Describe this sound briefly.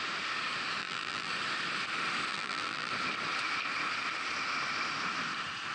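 A steady rushing noise of travel, even and unbroken, with no clear engine note or single events in it.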